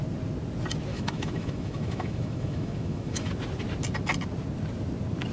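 A few scattered light clicks and taps of metal hand tools and small parts being handled, over a steady low background hum.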